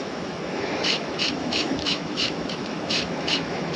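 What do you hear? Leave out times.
Fly line being stripped in by hand during a streamer retrieve.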